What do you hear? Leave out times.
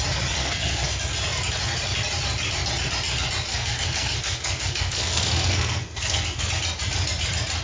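Hot rod's big-block Chevy V8 with open headers running at a steady fast idle while it warms up from a cold start.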